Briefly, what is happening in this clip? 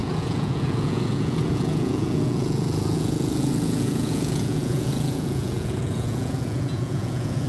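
Several quarter midget race cars with single-cylinder Briggs & Stratton Animal engines running together around a small oval in a steady, buzzing drone.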